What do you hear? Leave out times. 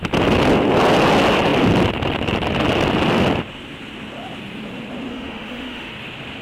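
A rigid inflatable boat running at speed on open sea: wind buffeting the microphone over rushing water and spray.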